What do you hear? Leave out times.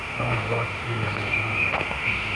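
Steady high-pitched chorus of woodland insects, with a few light footsteps on the leaf-littered forest floor.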